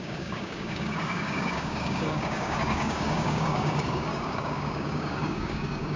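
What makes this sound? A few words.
train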